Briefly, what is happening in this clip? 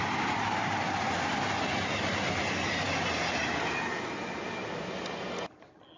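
Two trains passing at speed, each a loud rushing of wheels on rail and air with a pitch that falls as it goes by. Each cuts off suddenly.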